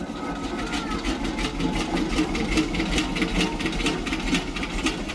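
Machinery running with a steady low rumble and a fast, even mechanical clatter.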